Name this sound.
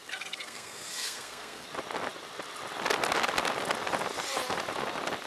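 wind noise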